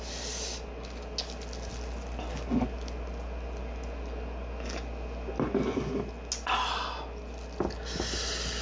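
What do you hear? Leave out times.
Wet eating sounds of a seafood boil: a clam being pulled apart and chewed with squishing.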